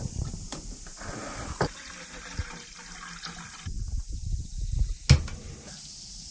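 A few small clicks as a camping gas stove is put together. Then water pours from a plastic bottle into a metal cooking pot for a few seconds. Later comes one sharp metallic clank as the pot is set down on the stove.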